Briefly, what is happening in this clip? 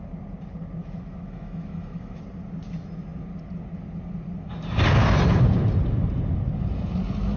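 Diesel freight locomotives idling steadily.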